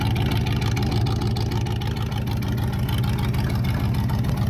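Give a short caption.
A 350 V8 in a 1988 Jeep Comanche idling steadily and loudly, heard close to its exhaust pipe as an even, low exhaust note.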